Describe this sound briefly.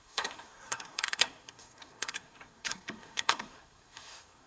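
Ratchet torque wrench clicking in irregular strokes and short runs while tightening the outer shear bar bolts, with a few louder single sharp clicks among them.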